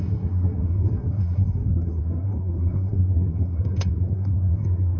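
Car engine and road noise heard from inside the cabin, a steady low rumble as the car accelerates, with one sharp click about four seconds in.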